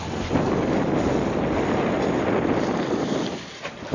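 Wind buffeting the microphone over the rush of water along a sailboat's hull while under way. It eases off about three and a half seconds in, with a few light knocks.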